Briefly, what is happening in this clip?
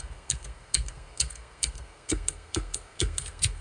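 Typing on a 60% mechanical keyboard with clicky Cherry MX Green switches: a fast, uneven stream of sharp key clicks and bottom-out clacks, broken by a few short pauses.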